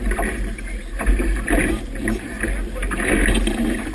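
Wind rumbling on the microphone, with choppy water slapping and splashing irregularly against a boat's hull.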